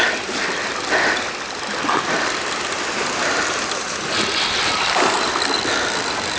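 Fishing reel giving line in fast clicks as a large red sea bream runs hard against the bent rod, over a steady outdoor hiss of wind and sea.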